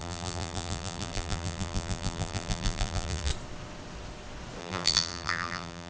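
Fine-mesh stainless steel sieve tapped to sift cocoa powder, making a quick even run of light rattling taps, about six or seven a second, for nearly four seconds. A little later, a few light clinks of a spoon against a small ceramic dish as a pinch of salt is scooped.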